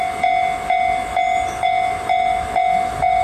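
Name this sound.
crossing alarm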